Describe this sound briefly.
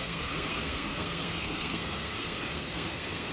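Petit Accutrac 360-I touchless car wash spraying a car from its overhead gantry arm: a steady hiss of water jets, with a low rumble underneath.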